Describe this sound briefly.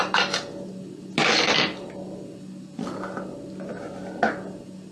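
A spoon tapping and scraping against a small plastic container to knock crushed garlic into a glass bowl: a quick run of light clicks.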